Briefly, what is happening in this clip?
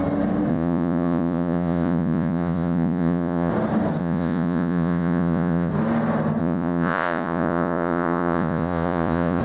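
Ferrari 599XX's V12 engine running and blipped again and again.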